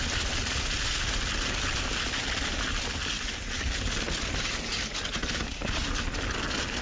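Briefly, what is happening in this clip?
Mountain-bike ride at speed: wind rushing over an action camera's microphone with a heavy low rumble, and tyres rolling over leaf-covered dirt trail, with occasional small knocks from the bike.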